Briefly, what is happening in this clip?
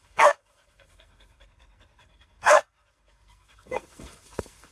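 A dog barking in short, sharp single barks at irregular intervals, a few of them in quick pairs, while playing with a soccer ball, with breathing noise between the barks.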